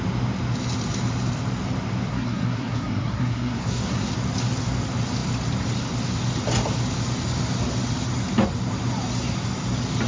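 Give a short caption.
Kitchen extractor fan running with a steady low hum, with a few sharp clicks over it.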